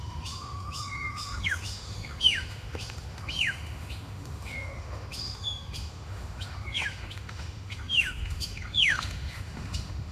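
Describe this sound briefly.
Birds chirping.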